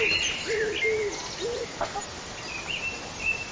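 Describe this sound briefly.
Birds chirping and twittering in repeated bursts of high, quick calls.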